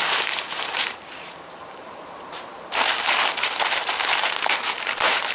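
Paper wrapping of a parcel crinkling as it is handled and unwrapped. There is a quieter lull of about two seconds half a second in, then more crinkling and a sharp snap near the end.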